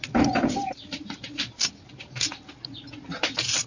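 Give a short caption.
Small knife scraping and slicing a stem-amaranth stalk, stripping off its fibrous skin: a string of short crisp scrapes and clicks, a few of them sharper snaps. A bird calls in the background.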